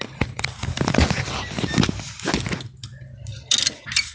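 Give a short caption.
Fuzzy blankets being rummaged and pulled around on metal store shelving, with rustling and knocking close to the phone's microphone in irregular bursts.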